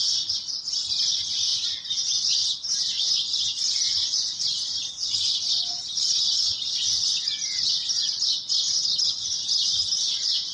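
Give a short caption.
A dense, steady chorus of chirping birds, with rapid high-pitched chirps running on without a break.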